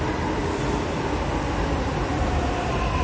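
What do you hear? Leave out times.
Delhi Metro train moving alongside the platform, its rumble and wheel noise growing louder.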